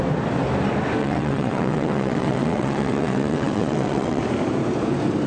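Street stock race cars' engines running hard as they pass along the straight: a loud, steady engine noise with no breaks.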